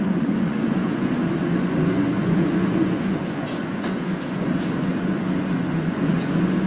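Interior running sound of a Nishitetsu city bus: a steady engine drone with road noise, the engine note rising a little about one and a half seconds in and easing back. A couple of faint ticks about three and a half seconds in.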